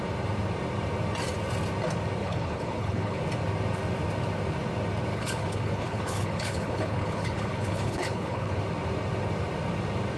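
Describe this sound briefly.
Chopsticks clicking against a small bowl now and then as something is stirred and mixed, over a steady low hum of kitchen noise.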